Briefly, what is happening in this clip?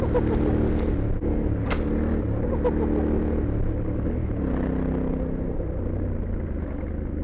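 Yamaha Ténéré 700's parallel-twin engine running under load on a loose gravel and sand track, revving up and easing off through several gear changes over a steady low rumble, with bursts of tyre and wind hiss.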